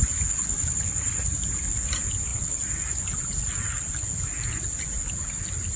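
Outdoor field sound of wind rumbling on the microphone, with soft rustling steps through grass along a canal bank. A steady high-pitched whine runs underneath. The rumble is strongest about the first second.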